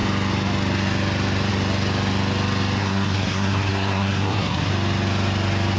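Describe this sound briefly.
Sonalika DI 750 III tractor's diesel engine running loud and steady at one constant pitch under heavy load, pulling two disc harrows through dry soil.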